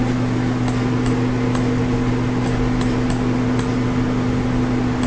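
Computer mouse clicking irregularly, about nine light clicks, over a steady electrical hum.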